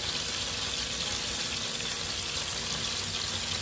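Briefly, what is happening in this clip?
Cod fillets sizzling in hot oil in a frying pan, a steady hiss.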